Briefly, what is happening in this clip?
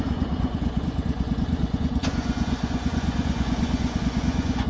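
Portable bandsaw sawmill's gasoline engine running steadily at an even pitch.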